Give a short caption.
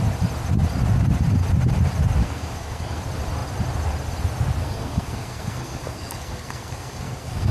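Crickets chirping in a steady, high, pulsing trill, with low gusts of wind buffeting the microphone a few times.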